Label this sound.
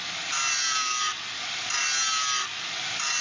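hammer, angle grinder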